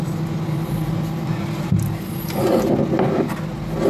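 Handling noises on a wooden desk over a steady low hum, with one sharp knock about two seconds in, as the speaker is put down and a hammer picked up.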